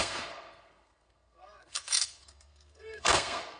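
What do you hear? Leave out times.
Honour-guard rifle volleys at a military funeral.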